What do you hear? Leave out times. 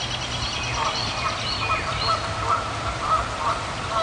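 Rain dripping in a wetland, heard as scattered sharp drip ticks over a faint hiss.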